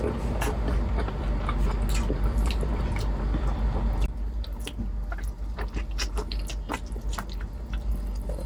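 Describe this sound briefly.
A person chewing and smacking close to the microphone while eating saucy beef rib caldereta by hand, with irregular sharp wet clicks from the mouth.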